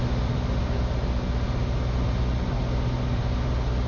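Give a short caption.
Piper Warrior's four-cylinder Lycoming piston engine and propeller droning steadily, heard inside the cockpit, over a hiss of wind.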